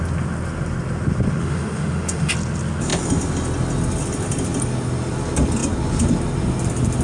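Boat engine running steadily with a low hum, with a few sharp clicks and taps scattered through it.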